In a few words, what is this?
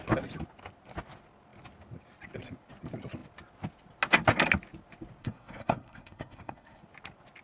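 sewing machine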